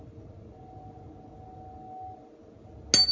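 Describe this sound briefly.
A 741 Hz tuning fork, the one used for the throat chakra, hums faintly as its ring dies away.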